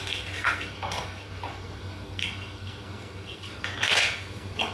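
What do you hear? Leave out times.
Large plastic building blocks clicking and knocking as they are pressed onto a block-built model, in scattered sharp clicks at an irregular pace, with a faint steady low hum behind.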